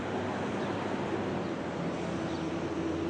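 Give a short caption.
Norfolk Southern freight train of covered hopper cars rolling past, steel wheels running over the rails. The last cars go by and the sound slowly fades as the train moves away.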